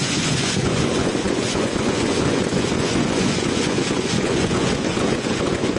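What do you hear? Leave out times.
Fireworks display at close range: a dense, continuous barrage of launches, bangs and crackling with no letup.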